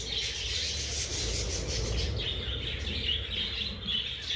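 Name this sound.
budgie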